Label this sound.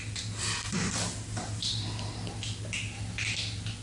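clicks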